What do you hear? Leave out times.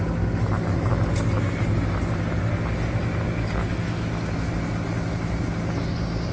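Reef aquarium equipment running: a steady low hum of pumps with water flowing and trickling, and a few faint brief ticks.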